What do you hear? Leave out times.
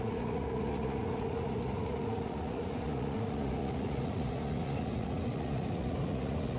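Diesel engine of heavy harvest machinery (combine harvester or tractor at work in a wheat field) running steadily with a constant droning hum.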